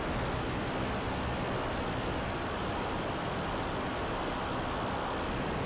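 Very loud, steady static-like noise covering every pitch: audio that heavy video-effects processing has distorted and blown out into clipping.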